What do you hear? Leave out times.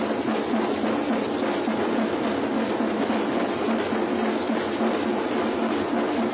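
Drumming and rattling from a troupe of procession dancers: a loud, dense, unbroken clatter with a fast, even pulse.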